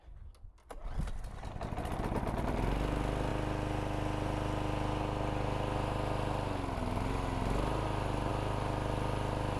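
A Hayter Harrier 41 lawnmower's Briggs & Stratton single-cylinder petrol engine is pull-started. It catches on a pull about half a second in, picks up speed over the next two seconds and then runs steadily, with a brief dip in speed around six and a half seconds in. It starts now that its fouled spark plug has been cleaned of carbon.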